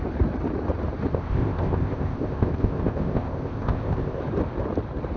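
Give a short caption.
Steady, loud road and wind noise of a moving car: tyres hissing on a wet road and wind buffeting the microphone.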